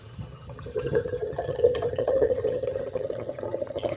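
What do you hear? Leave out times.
A widget can of draught stout cracked open with two short loud hisses.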